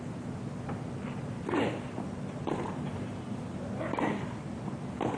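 Tennis balls struck by rackets in a baseline rally on a grass court: four hard strikes, about a second apart, as the players trade shots.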